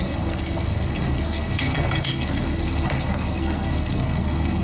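Fried pomfret sizzling and simmering in thick coconut milk in a non-stick pan: a steady bubbling, frying hiss over a low steady hum, with two light clicks about two seconds in.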